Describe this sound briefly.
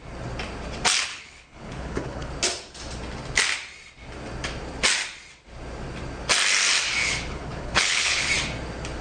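Bolts being taken out of a cover on a 41TE (A604) automatic transmission with a power tool. Sharp metallic clicks and knocks run throughout.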